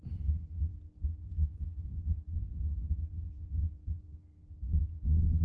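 Wind buffeting an outdoor microphone: an uneven, gusting low rumble, with a faint steady hum beneath it that stops about five seconds in. A man starts speaking near the end.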